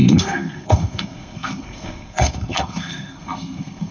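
Computer keyboard keystrokes: a few separate clicks spread over the seconds, the two loudest about a second and a half apart, as a short edit is typed.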